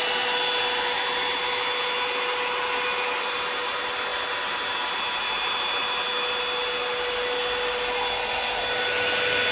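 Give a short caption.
Revlon One-Step hot-air brush hair dryer switched on.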